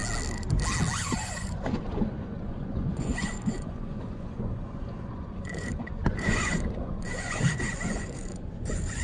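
Fishing reel whirring in several stop-start bursts, each with a thin steady whine, under the load of a large hooked fish being fought beside the boat.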